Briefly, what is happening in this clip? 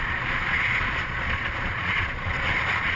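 Wind rushing over the microphone with bicycle tyre rumble on rough asphalt while riding.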